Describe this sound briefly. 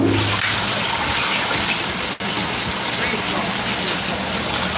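Kitchen faucet water running into the sink as a silicone spatula is rinsed under it.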